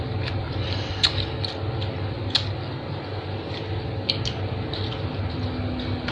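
A steady low mechanical hum, with a few sharp clicks and taps over it.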